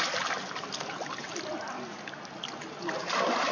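Water splashing in two short bursts: one right at the start and one about three seconds in, with faint noise between.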